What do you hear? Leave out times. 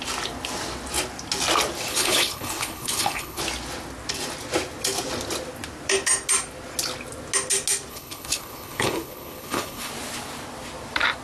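Soaked rice, broth and ingredients being stirred in a rice cooker's inner pot.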